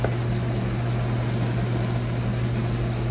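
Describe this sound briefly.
Ground beef and tomato paste sizzling in a saucepan over a steady low hum.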